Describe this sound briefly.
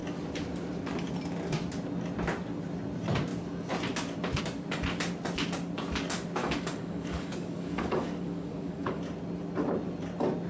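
Lime peel strips being handled and dropped into a stainless steel bowl on a kitchen scale: soft rustles and a run of light clicks and taps.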